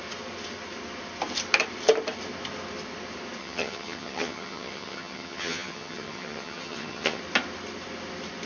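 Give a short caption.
A metal hand tool clinking and tapping against a sheet-metal electrical box in scattered short clusters.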